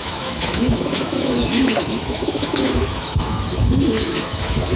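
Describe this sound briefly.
Pigeons cooing over and over.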